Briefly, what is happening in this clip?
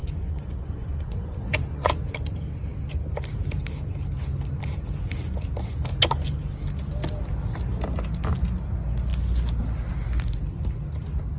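Irregular metal clicks and light rattles of a saw chain and chainsaw bar being handled and fitted, with a screwdriver working the chain-tensioning screw. A low steady rumble lies underneath.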